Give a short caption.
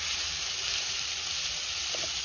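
Minced meat and chopped vegetables sizzling steadily in a frying pan over low heat, stirred now and then with a wooden spatula.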